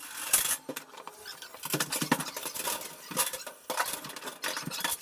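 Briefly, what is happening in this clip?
Light-gauge galvanized steel studs clattering and scraping as they are handled and fitted into the partition's floor and ceiling tracks: a dense, irregular run of metallic clicks and clanks.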